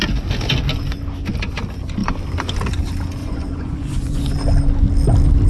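Water lapping against a small aluminum fishing boat's hull with wind rumble on the microphone, broken by scattered clicks and knocks of gear on the deck. A faint steady hum comes in about one and a half seconds in.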